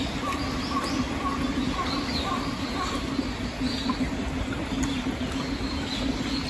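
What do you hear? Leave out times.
A shallow, rocky mountain stream trickling steadily, with small birds chirping in short, high calls throughout.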